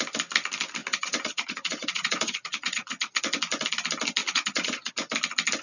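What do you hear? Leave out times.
Experimental noise piece: dense, rapid clicking and crackling, brightest in the high treble, broken by sudden brief silences at irregular moments.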